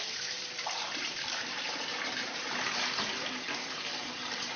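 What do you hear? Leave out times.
Tap water running and splashing into a bathtub holding cloudy bath-bomb water.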